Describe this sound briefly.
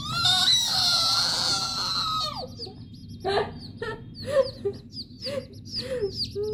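Baby chicks peeping: a steady run of short, high, falling cheeps.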